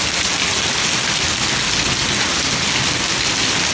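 Heavy rain mixed with hail pelting a concrete patio: a dense, steady hiss with many sharp ticks of hailstones striking.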